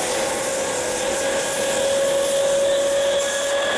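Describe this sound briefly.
GEC G315BZ DC traction motors of a British Rail Class 317 electric multiple unit whining under power, the pitch rising slowly and steadily as the train gains speed, over a steady hiss of running noise.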